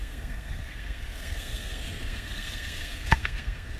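Wind buffeting the microphone of a GoPro mounted outside a truck, over the truck's low rumble as it drives through snow. A single sharp click about three seconds in.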